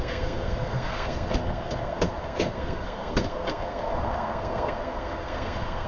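A few sharp, light clicks, about five spread over two seconds, over a faint steady hum.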